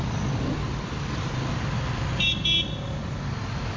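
Steady low rumble of road traffic, with two short, high-pitched vehicle-horn toots in quick succession about two and a half seconds in.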